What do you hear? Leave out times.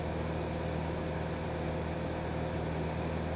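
Cessna 182G Skylane's Continental O-470 six-cylinder engine and propeller running steadily in cruise flight, heard from inside the cockpit as an even, low-pitched drone.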